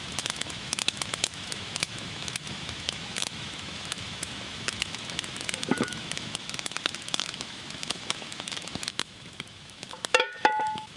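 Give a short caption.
Chopped onions and peppers sizzling in hot fat in a cast iron pot beside a crackling campfire: a dense, even crackle throughout.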